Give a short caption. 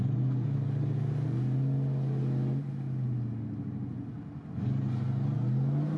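GAZ-66 truck engine revving up and down in repeated surges.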